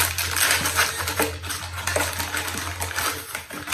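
Plastic sweet wrappers and candy packaging being handled and put away, crinkling and rustling with many small clicks.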